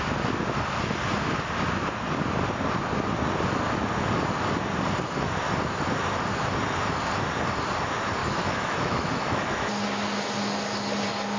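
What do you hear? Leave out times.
Vacuum cleaner running steadily, driving a Lego model steam engine: a loud, even rushing noise.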